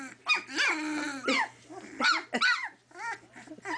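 Two-week-old collie puppies yipping and whining, a quick run of short calls that rise and fall in pitch, several puppies calling over one another as they wrestle.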